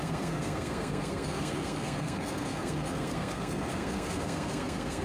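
Brikol BT2000 wood-pellet line running: steady machinery noise from the pellet mill and the blue trough conveyor carrying freshly pressed pellets, with a low hum underneath.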